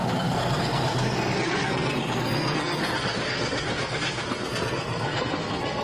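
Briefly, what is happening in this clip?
ALCo WDG3a diesel locomotive approaching, its engine growing louder.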